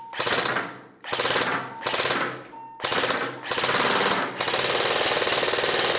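Cybergun Thompson M1A1 airsoft electric gun (AEG) firing on full-auto: the rapid mechanical rattle of its gearbox cycling in several short bursts, then a longer burst of about two seconds at the end.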